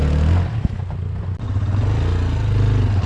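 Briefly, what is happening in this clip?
Falling water rushing steadily.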